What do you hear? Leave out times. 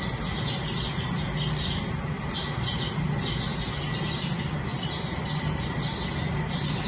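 House sparrow chirping: short, high chirps repeated irregularly, sometimes in quick runs, over a steady low background hum.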